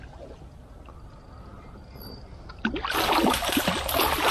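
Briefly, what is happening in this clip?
Water splashing and sloshing on a river, in two loud bursts.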